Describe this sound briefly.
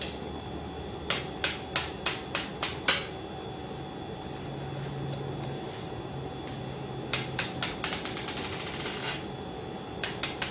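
Small neodymium magnet balls (Buckyballs) bouncing on a granite countertop and snapping together.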